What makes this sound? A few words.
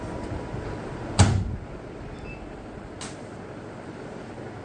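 knock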